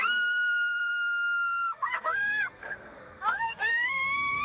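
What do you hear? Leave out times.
A woman screaming with excitement as she rides a zipline.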